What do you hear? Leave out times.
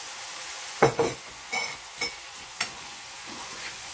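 Chopped vegetables sizzling steadily in a frying pan while being stirred with a metal fork, with sharp clinks of the fork against the pan now and then.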